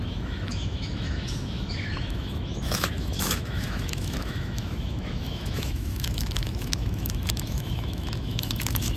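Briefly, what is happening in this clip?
Outdoor background ambience: a steady low rumble with scattered short bird chirps and a few isolated clicks.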